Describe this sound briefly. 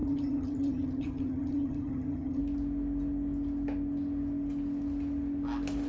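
A steady hum holding one tone, with scattered faint clicks and small splashes as young parrots bathe and step about in a shallow plastic tray of water.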